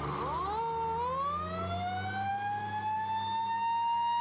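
Fire engine siren sounding one long wail: the pitch rises quickly about half a second in, holds high, then begins to fall near the end, over a steady low hum.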